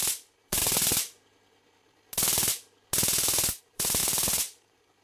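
High-voltage spark discharges from a hand-wound coil and rotary spark gap fed by a voltage doubler, firing in five short bursts of rapid snapping cracks with silent gaps between.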